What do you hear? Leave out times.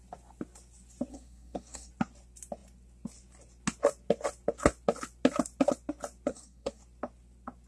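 Thick batter with peach pieces poured from a plastic bowl, plopping and splatting into a metal cake pan.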